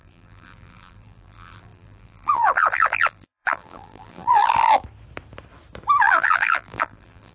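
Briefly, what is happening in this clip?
Male turkey gobbling over and over.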